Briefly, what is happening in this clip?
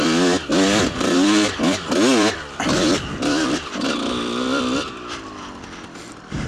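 2003 Kawasaki KX125 single-cylinder two-stroke dirt bike engine revving up and down through the gears.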